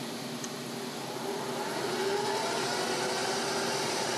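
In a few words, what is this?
lathe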